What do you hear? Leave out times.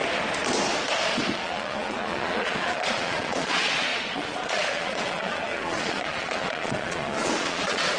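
Irregular sharp blows of weapons striking shields and armor in armored sword-and-shield combat, echoing in a large hall, over a bed of background chatter.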